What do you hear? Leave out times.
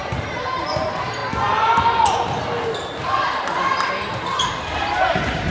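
Basketball game sounds in a gym: a ball bouncing on the hardwood floor amid short sharp knocks and squeaks, under indistinct voices of players and spectators.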